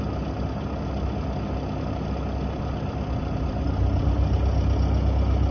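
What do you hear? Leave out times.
Heavy diesel engine idling steadily.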